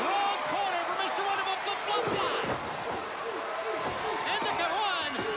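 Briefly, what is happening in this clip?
Arena crowd noise with the thuds of wrestlers' bodies slamming onto the ring mat.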